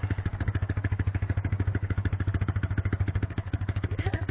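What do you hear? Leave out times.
Motorcycle engine idling steadily, with an even, rapid beat of firing pulses.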